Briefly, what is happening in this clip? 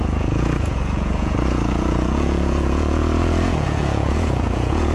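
Race ATV's engine running hard under the rider.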